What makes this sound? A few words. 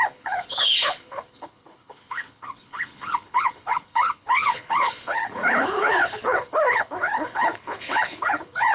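puppy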